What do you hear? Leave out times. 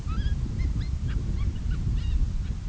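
Rapid series of short, arching honk-like animal calls over a loud, steady low rumble.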